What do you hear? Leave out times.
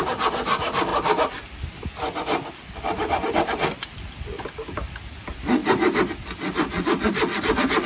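Hand saw cutting through a wooden board, stroke after stroke.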